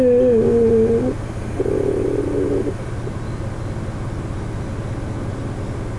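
A woman humming with her mouth closed: a drawn-out "mmm" that slides a little lower in pitch and stops about a second in, then a second, shorter hum about two seconds in. A steady low background hum runs underneath.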